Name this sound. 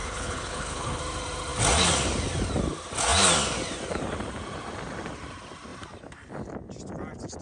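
motorcycle engine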